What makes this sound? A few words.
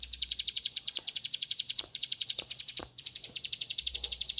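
prinia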